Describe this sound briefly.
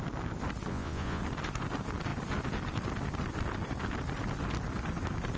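Wind rushing hard over the microphone on a speeding motorboat, with the steady rush of the boat's motor and wake underneath.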